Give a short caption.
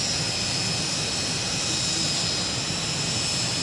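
Aircraft turbine engine running steadily: a high, unchanging whine over a loud, even rush of noise.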